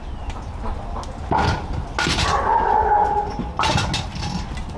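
Kitchenware being knocked and handled: three sharp knocks, the second followed by a ringing tone lasting about a second.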